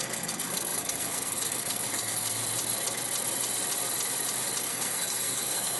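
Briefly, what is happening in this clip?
South Bend 10-inch Heavy lathe running at about 1400 RPM while a hand-fed round-nose tool takes a taper cut on a bar in the chuck: a steady, even machine noise.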